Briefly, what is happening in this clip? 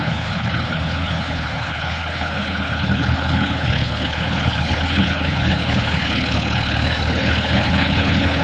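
Sonalika DI-50 RX tractor's diesel engine running steadily under load as it pulls a rotavator through a flooded rice paddy.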